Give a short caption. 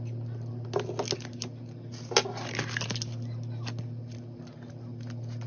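A taped cardboard mailer being opened by hand: packing tape tearing and peeling, with cardboard and paper rustling and crinkling and sharp little clicks and taps.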